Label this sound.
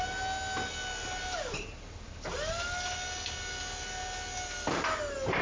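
hydraulic pump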